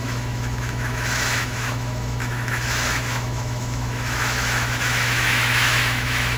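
Terry-cloth bath towel rustling and brushing under hands as it is rolled tightly, in a few soft swells, the longest about four and a half to six seconds in, over a steady low hum.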